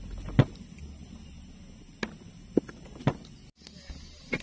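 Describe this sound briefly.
Scattered sharp clicks and knocks, about nine in all at irregular intervals.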